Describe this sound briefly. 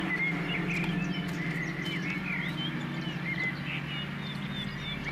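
Birds chirping and trilling over a steady low hum.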